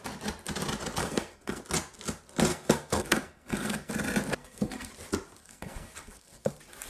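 Packing tape on a cardboard box being slit open with a key: a run of irregular sharp rips, scrapes and clicks of tape and cardboard. Near the end the cardboard flaps are pulled open.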